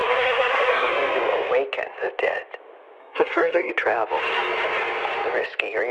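Dialogue from a horror film trailer: a voice speaking with the thin, narrowed sound of a radio or small speaker, with a short pause about two and a half seconds in.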